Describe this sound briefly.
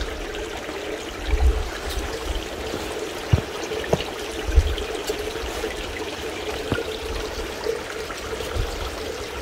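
Mountain stream trickling and flowing over rocks, a faint steady hiss of running water. A few brief low rumbles break in.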